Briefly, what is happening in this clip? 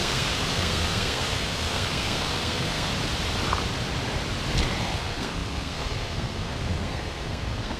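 River water pouring over a stone weir: a steady, loud rushing of falling water.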